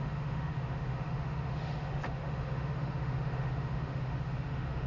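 Diesel locomotive approaching with a steady low engine rumble. A single sharp click comes about two seconds in.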